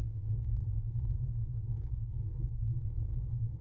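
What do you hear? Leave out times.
Steady low rumble of a road bike's tyres rolling on tarmac, carried through the frame to a camera mounted down by the rear wheel, with faint scattered ticks.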